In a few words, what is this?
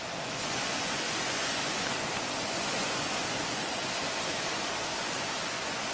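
ambient noise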